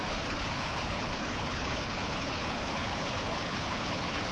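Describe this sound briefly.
Loud, steady rushing of water released through a concrete dam's spillway chutes, the jets bursting into clouds of spray over the river below.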